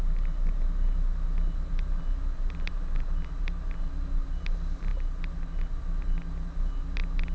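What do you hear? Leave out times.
Kenworth truck's diesel engine running steadily at low revs as the B-double is backed up slowly, with scattered light ticks over the engine's hum.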